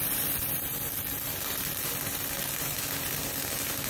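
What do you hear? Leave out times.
MIG welding arc running steadily as a pass is laid into a hot mild-steel plate.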